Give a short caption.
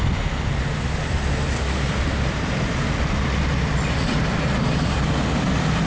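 Diesel engine of an Uerdingen railbus running as the railcar approaches slowly, a low rumble that grows gradually louder as it comes nearer.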